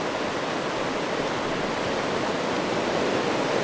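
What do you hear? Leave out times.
Small sea waves washing in over a shore of rounded stones.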